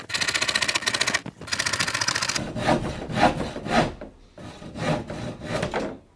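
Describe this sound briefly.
Handsaw cutting through a plywood sheet: a long run of rasping strokes with brief pauses.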